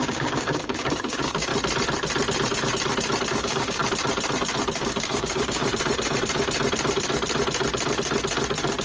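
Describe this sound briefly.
Model Atkinson cycle engine running, a fast, steady mechanical rattle from its firing and linkage. It rattles as an engine not yet run in, its ring and valves still bedding in.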